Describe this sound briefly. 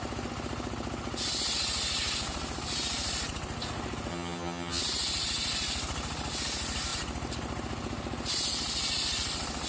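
A homemade table-mounted circular sawmill ripping a trembesi (rain tree) log.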